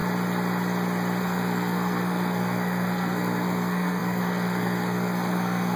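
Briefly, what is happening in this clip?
Aquarium pump running: a steady low hum under a constant hiss.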